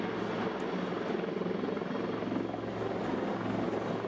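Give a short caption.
Two Westland Lynx helicopters hovering, their rotors and turbines running steadily with a fast, even rotor beat.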